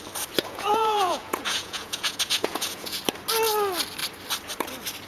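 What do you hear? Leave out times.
A tennis rally.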